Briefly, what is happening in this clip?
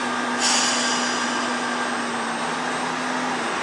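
KiHa 25 diesel railcar standing at the platform with its engine running steadily.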